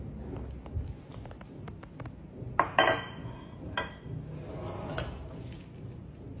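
Ceramic dishes being set down on a hard countertop, clinking and knocking several times, the loudest clatter about three seconds in.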